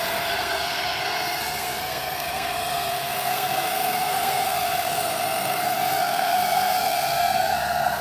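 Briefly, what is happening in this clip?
The JetCat PHT3 turbine of a 1:4 scale Vario EC145 model helicopter running in flight: a steady high turbine whine together with the rotor.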